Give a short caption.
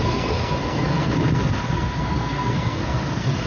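Engines of a column of patrol vehicles running.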